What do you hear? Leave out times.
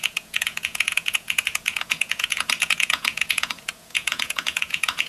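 Typing on a QK75 mechanical keyboard with a POM plate and factory-lubed Gateron Cap V2 Milky Yellow linear switches under Drop DCX keycaps: a fast, steady run of keystroke clacks, broken by short pauses a few times.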